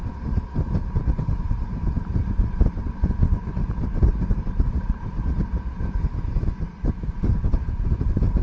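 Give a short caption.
ALn 668 diesel railcar under way, heard from on board.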